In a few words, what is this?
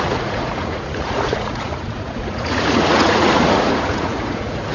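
water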